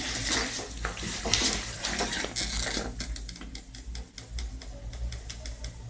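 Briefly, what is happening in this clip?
Cable-car gondola running toward its station, heard from inside the cabin: a steady low rumble with scattered clicks.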